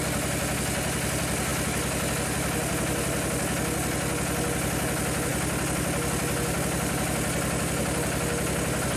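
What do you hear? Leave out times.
Large band sawmill running steadily, its blade sawing a thick board off a giant teak log: a constant machine drone with a steady low hum.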